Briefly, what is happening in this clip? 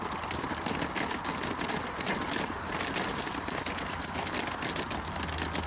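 Pushchair wheels and footsteps crunching along a rough gravel path: a dense, irregular crackle of small clicks that keeps on as the walk goes.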